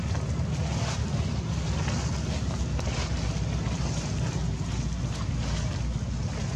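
Wind buffeting the camera microphone: a loud, steady rushing noise with a low rumble, swelling in surges about once a second.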